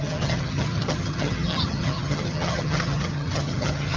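Players at training: distant voices calling out over many quick knocks and footfalls, with a steady low rumble underneath.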